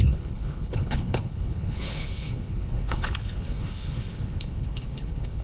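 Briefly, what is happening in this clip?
Scattered small metallic clicks and taps from fingers and a small tool handling the screws and metal-can output transistors on an amplifier's heatsinks.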